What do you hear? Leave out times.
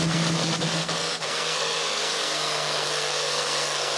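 Heavily turbocharged IH 1066 six-cylinder diesel engine running flat out at steady high revs as the pulling tractor drags the weight sled.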